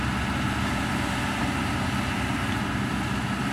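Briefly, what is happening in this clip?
Heavy diesel engine of earthmoving machinery running steadily at a constant speed, with no revving or breaks.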